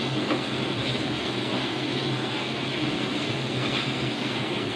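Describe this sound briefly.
Sliced beef sizzling in a non-stick frying pan as it is stir-fried with a spatula, with a few light scrapes, over a steady low hum.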